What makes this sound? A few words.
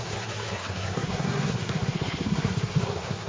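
crowd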